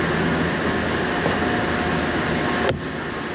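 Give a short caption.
Steady rumble of city traffic and construction-site machinery around an open excavation pit.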